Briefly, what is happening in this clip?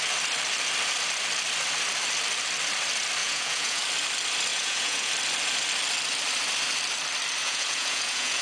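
Homemade multi-cam, rocker-arm machine running at high speed.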